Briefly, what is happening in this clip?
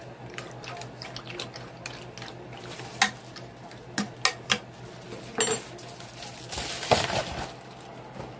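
A utensil clicking and scraping against a baking dish while spreading dried au gratin potato slices evenly through thick cheese sauce, with small wet stirring sounds.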